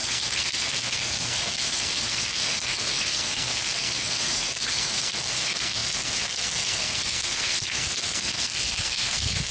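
Steady rain falling on a flooded patio and puddles: an even hiss with a fine patter of drops. A few low thumps come near the end.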